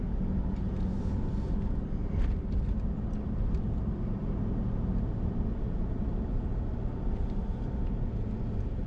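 Pickup truck's engine and road noise while driving slowly, a steady low hum with a few faint clicks, heard from inside the cab.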